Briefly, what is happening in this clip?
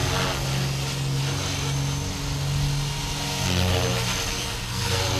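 Blade 330S electric RC helicopter flying: steady whine of its motor and main rotor, the pitch bending up and down as it manoeuvres, with several brief louder swells.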